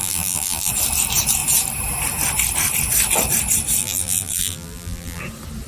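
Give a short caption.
A metal nail file rasping across a bulldog's claws in quick, repeated back-and-forth strokes, faint.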